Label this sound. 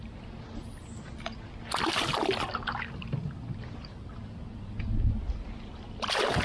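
water splash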